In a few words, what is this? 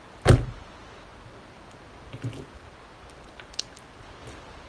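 slime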